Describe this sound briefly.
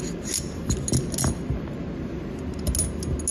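Light metallic clicks and clinks of steel parts being handled: the SIG MPX op rod, its recoil spring guide rods and coil springs knock against each other.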